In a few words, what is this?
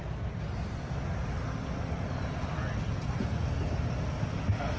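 ambient noise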